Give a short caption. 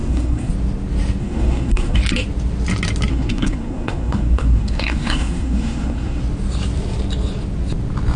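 A small metal tool scraping and prying pressed eyeshadow out of plastic compacts: irregular scratching with many sharp clicks and taps, and a few louder clicks now and then.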